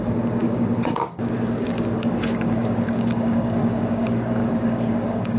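Thick egg, milk and Bisquick batter being poured from a plastic bowl over shredded cheese and beef in a glass pie dish, with soft wet squishing and a few small ticks. There are two light knocks about half a second in, over a steady low hum.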